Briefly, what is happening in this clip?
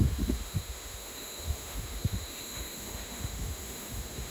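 Footsteps on a grass trail, irregular low thumps, over a steady high chorus of insects such as crickets.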